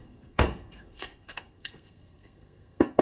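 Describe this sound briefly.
Wood chisel being struck to split a block of wood clamped in a vise.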